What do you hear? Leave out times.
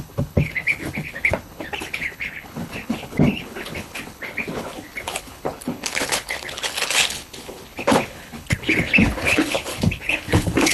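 A brood of Silver Appleyard, Welsh Harlequin and Rouen ducklings peeping in bursts while they peck and dabble at lettuce in wood-shavings bedding, with many small taps and rustles between the calls.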